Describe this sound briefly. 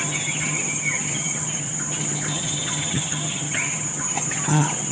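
Steady high-pitched insect drone with a few faint bird chirps over it.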